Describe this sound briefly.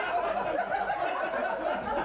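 Live audience laughing loudly together after a joke's punchline, many voices overlapping.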